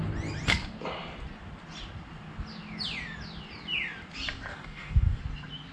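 Birds calling in the background in quick falling chirps, thickest about halfway through, with a short held high note near the end. Under them runs a faint low hum, with a couple of soft bumps from the hub parts being handled.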